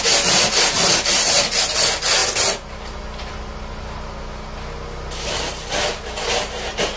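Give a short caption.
Scraping snow and ice off an SUV's side window in quick back-and-forth strokes.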